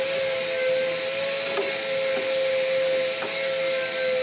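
A machine motor runs steadily, giving a constant whine over an even hiss, with a few light clicks and knocks scattered through it.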